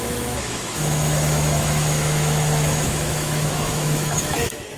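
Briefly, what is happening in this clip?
Pet ID tag engraving machine running with a steady mechanical hum.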